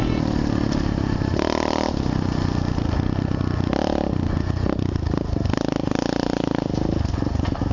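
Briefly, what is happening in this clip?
SSR 125 pit bike's single-cylinder four-stroke engine, revving up and falling back again and again as the bike is ridden along a bumpy dirt trail, with the clatter of the bike over the ground.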